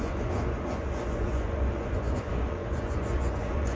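Pencil scratching on paper in short sketching strokes, in a few separate runs of lines.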